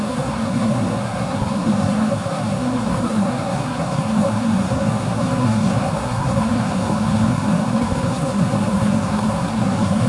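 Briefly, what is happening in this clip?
John Deere 1470 combine harvester running while threshing wheat.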